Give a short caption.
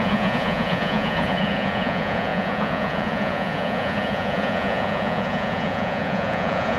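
Steam-hauled passenger train passing behind LMS Black Five 4-6-0 No. 45212: the coaches' wheels click over the rail joints above a steady rumble.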